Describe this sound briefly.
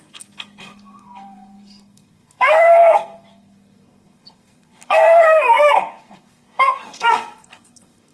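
A beagle barking repeatedly at squirrels in a tree, in bursts of short barks. Some calls are drawn out into longer, wavering bays.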